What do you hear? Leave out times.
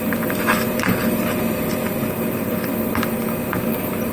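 Light clicks and taps of alligator-clip leads and wires being handled on a desk.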